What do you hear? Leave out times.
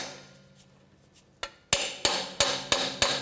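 Hammer blows on a flat steel bar set against the rusted exhaust flange joint, knocking the rear catalytic converter loose from the flex pipe.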